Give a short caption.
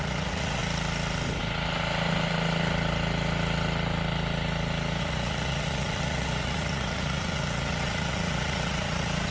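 Gasoline engine of a two-stage snowblower running steadily.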